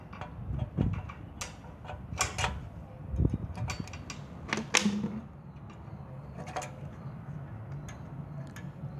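Irregular small metallic clicks and knocks as a generator carburetor is handled and fitted back onto the engine, with its fuel hose and linkage. The clicks come in quick clusters at first, then thin out to a few scattered ticks.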